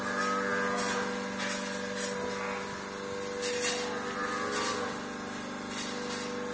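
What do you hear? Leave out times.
A motor running steadily with a constant, even hum.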